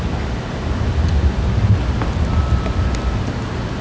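Low steady background rumble of room noise, with a couple of faint clicks and a brief faint high tone midway.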